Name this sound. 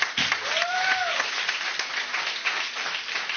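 applause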